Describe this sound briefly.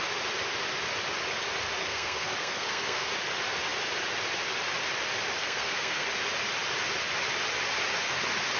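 Small waterfall, with thin streams of water splashing down a moss-covered rock face.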